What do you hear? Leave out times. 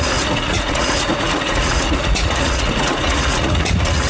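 Vintage single-cylinder stationary oil engine (hatsudōki) with twin spoked flywheels running steadily, with a regular beat of firing strokes over mechanical clatter.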